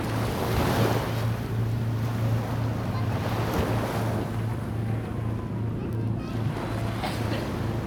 Sound tide, Yacht travel by river
Zoom H2n MS+XY
Tamsui District, New Taipei City, Taiwan